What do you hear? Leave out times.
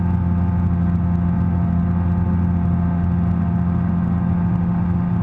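Sea-Doo personal watercraft engine running steadily at cruising speed, about 30–35 mph, as a constant low drone.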